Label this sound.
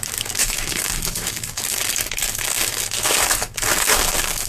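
plastic packaging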